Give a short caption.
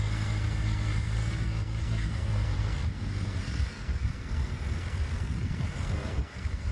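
Kubota M6040 tractor's diesel engine running steadily under load as it pulls a disc plough through dry ground.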